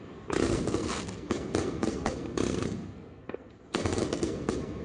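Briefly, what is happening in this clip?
China Red V Master firework cake firing in volleys.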